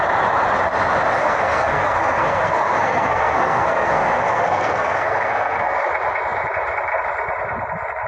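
Empty car-carrier freight wagons rolling past on the rails, their wheels running over the track. The sound fades steadily from about halfway through as the end of the train draws away.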